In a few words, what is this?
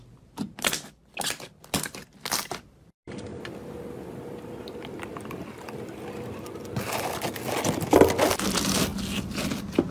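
slime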